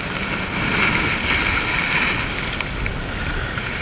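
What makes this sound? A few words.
wind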